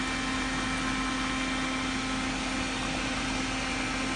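Steady motor hum with a constant low tone over an even hiss, running unchanged throughout.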